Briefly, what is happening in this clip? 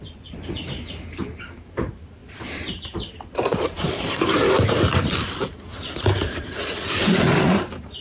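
Cardboard mailer box being opened by hand.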